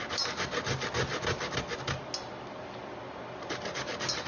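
Raw cassava root being grated on a stainless steel box grater: quick, even scraping strokes, about six a second, with a pause of about a second midway before the strokes start again.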